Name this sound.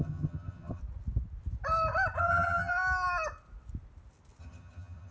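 rooster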